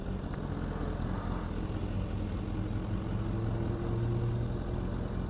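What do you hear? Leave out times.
Inline-four sports motorcycle engines, in several shots joined by cuts.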